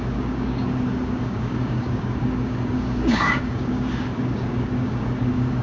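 A short groan of effort with falling pitch from a man pushing through a push-up, about three seconds in, over a steady low hum.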